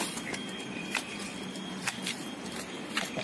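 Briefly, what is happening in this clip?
Pruning shears snipping through serut roots.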